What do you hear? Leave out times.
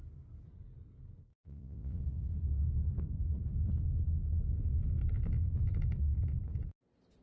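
Low, steady rumble of a moving car heard from inside its cabin, loud and broken by a few sudden brief dropouts.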